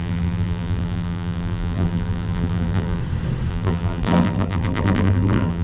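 Metal wire shelving rattling and clattering as it is set onto a loaded pickup bed. There is a sharp burst of rapid rattles about three and a half seconds in that lasts over a second, over a vehicle engine idling steadily.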